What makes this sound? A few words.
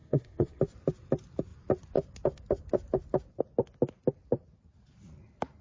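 wooden stick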